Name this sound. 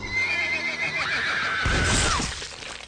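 cry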